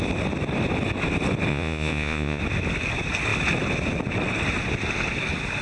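Wind buffeting the microphone over the rush of water past a sailboat's hull and wake while it sails through a choppy sea. The wind noise eases near the end.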